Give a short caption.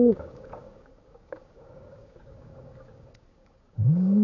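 A snorkeler humming a wavering tune into the snorkel, muffled.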